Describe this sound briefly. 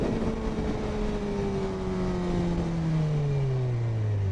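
Sport motorcycle engine heard from the rider's seat, revving up through the gears with a sudden drop in pitch at each upshift.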